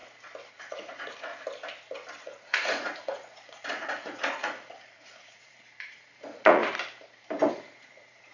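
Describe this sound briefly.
A dog eating frozen raw chicken from a stainless steel bowl.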